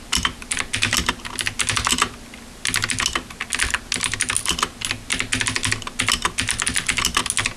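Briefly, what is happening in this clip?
Fast typing on an SPC Gear GK540 Magna mechanical keyboard with clicky Kailh Blue switches and a one-layer tape mod.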